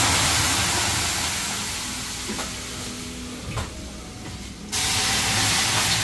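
Water ladled onto hot sauna stones, hissing into steam. The hiss fades away over a few seconds, and a second ladleful starts a fresh hiss about four and a half seconds in.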